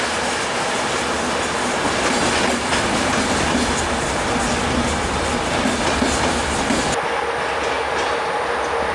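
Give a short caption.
Passenger coaches rolling past through a station, the wheels clicking over rail joints over a steady low hum.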